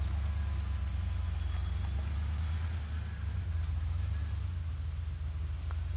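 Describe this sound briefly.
Off-road vehicle engine running with a steady low rumble.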